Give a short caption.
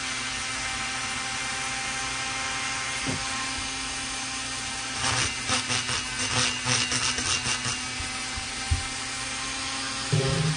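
Dremel rotary tool running with a steady whine, its egg-shaped burr grinding the intake port of an Echo CS-670 chainsaw cylinder.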